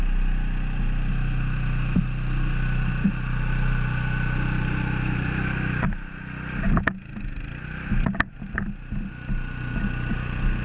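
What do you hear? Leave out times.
Nokka grapple log loader working: its engine runs steadily, its pitch shifting now and then, with sharp knocks and clanks from the grapple and logs.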